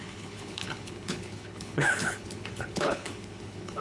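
A plastic treat bag crinkling and light knocks on a wooden tabletop while a small pet quail is hand-fed, with sudden louder sounds about two and three seconds in and a short high peep near the end.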